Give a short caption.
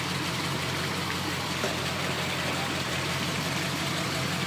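A boat engine running steadily under way, a constant low drone under an even hiss of moving water.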